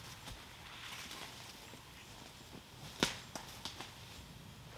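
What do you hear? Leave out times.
Footsteps pushing through ferns and dead brush on a forest floor: leaves and branches rustling against the body.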